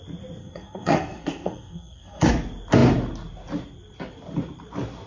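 Plastic knocks and clacks as a children's battery-operated ride-on Ducati Panigale V4 S replica is handled and its body parts fitted, with two sharper knocks about two and a half and three seconds in the loudest.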